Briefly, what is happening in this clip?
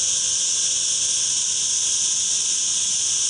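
Insects singing in a steady, unbroken high-pitched chorus.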